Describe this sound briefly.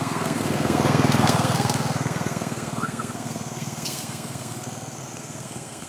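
A motor vehicle passing.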